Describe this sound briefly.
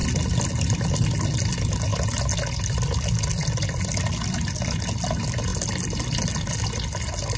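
Steady splashing and trickling of water falling into a garden fish pond.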